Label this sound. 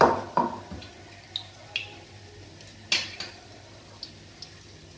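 kitchen utensils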